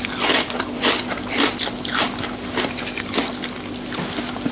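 Pickled-onion-flavoured potato crisps being crunched and chewed in the mouth: faint, irregular crunches, a few a second.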